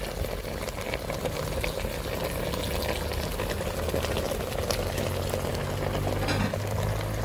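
Pot of fish and lobster stew simmering, a steady bubbling with small pops. A low steady hum comes in about halfway through.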